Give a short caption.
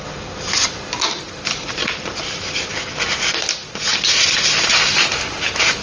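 A paper sheet of planner stickers being handled: rustling and crinkling in short bursts, with a few sharp taps and clicks.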